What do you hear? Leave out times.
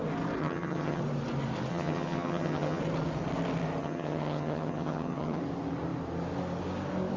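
Super truck race engines running hard at full throttle around a short oval, cars sweeping past several times with the pitch dropping as each goes by.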